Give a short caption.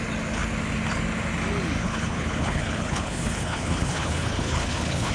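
A vehicle driving along a rough unpaved road: a steady low rumble of road and engine noise, with a few sharp ticks scattered through it.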